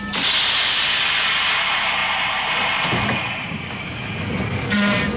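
Electric trolley car's air whistle ending shortly after the start, then a loud hiss of released air that fades over about three seconds. A second steady whistle tone at the same pitch comes in about four and a half seconds in.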